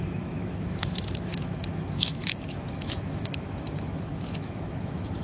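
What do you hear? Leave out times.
Plastic liquid cat-treat pouch crinkling and clicking as it is squeezed out over a steel food dish. There are a few sharp clicks.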